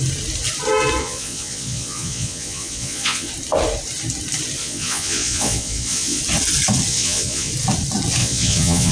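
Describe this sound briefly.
Eggs and plantain sizzling in hot oil in a wok, with a steady high hiss, while a silicone spatula scrapes and knocks against the pan. Several louder clacks stand out.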